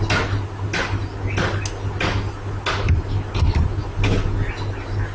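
Computer mouse and keyboard clicks, irregular, while cells are selected and copied, with two heavier knocks a little past the middle, over a steady low electrical hum.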